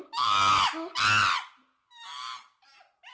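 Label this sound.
chimpanzee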